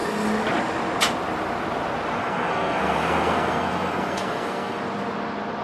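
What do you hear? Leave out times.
City street traffic: car and bus engines running in congested stop-and-go traffic, a steady rumble with two sharp clicks.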